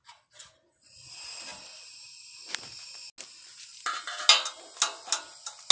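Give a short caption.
A propane camp burner on a small propane cylinder.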